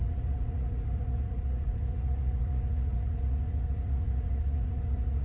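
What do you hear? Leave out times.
Bus running steadily: a constant low hum with several steady tones that hold the same pitch throughout, with no revving or gear changes.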